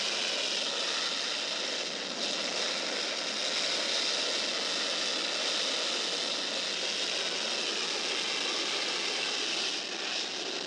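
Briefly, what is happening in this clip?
General Electric J79-11B afterburning turbojet running steadily at high power with its afterburner lit.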